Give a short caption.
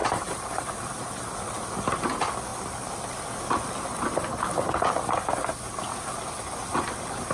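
Water rushing steadily down a run of rain gutters, with wooden balls knocking and splashing at irregular moments as they roll and drop through the channels.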